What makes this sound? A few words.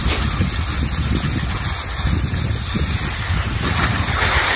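wind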